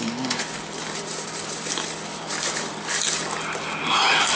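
Crunchy popcorn being chewed with scattered crackles, then a hand rummaging through popcorn in a plastic bowl about three and a half seconds in.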